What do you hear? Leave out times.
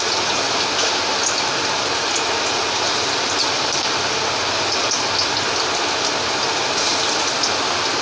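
Semolina pakoras deep-frying in hot oil in an aluminium kadai: a steady sizzle with a continual light crackle.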